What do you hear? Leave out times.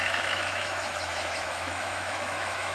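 Shallow river flowing over rocks: a steady rush of water.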